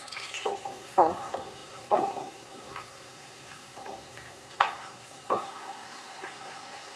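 Gram-flour-coated fish pieces deep-frying in hot oil in a pan: a steady sizzle broken by a handful of sharp, louder spits and crackles.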